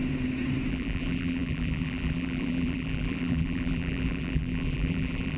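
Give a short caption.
Mercury Marine engines of a Motion 43GT catamaran running steadily under way, a loud drone whose pitch wavers slightly up and down, with rough rumble from wind and water on the bow-mounted microphone.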